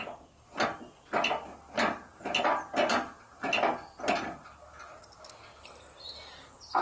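A steel bolt with washers being handled and fitted against a wooden-slatted frame: a run of short knocks and clinks about twice a second, then one sharper knock near the end.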